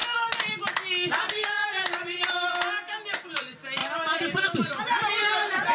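A group singing to steady rhythmic hand clapping, about two to three claps a second. In the last couple of seconds the singing gives way to a mix of overlapping voices.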